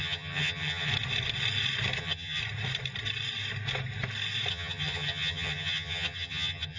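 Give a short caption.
Off-road race truck driving fast over rough desert dirt: the engine runs steadily under load, with continuous rattling and scraping from the chassis and tyres.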